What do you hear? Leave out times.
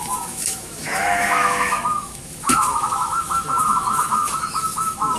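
Many caged zebra doves (perkutut) cooing at once, their repeated short coos overlapping without a break.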